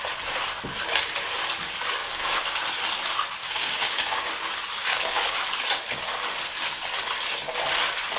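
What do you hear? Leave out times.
Plastic keyboard keycaps being stirred and rubbed by hand in a bowl of soapy water: a steady clatter of many small clicks as the keycaps knock against each other and the bowl, with the water swishing.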